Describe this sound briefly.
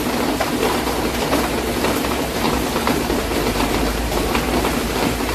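Heavy monsoon rain falling outside: a steady hiss with faint scattered ticks.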